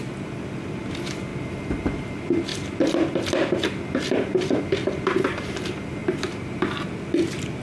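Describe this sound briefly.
Wet squelching and slapping of hands rubbing a thick spice-and-yogurt marinade into a raw leg of mutton in a steel platter, in bursts of quick squishes with pauses between.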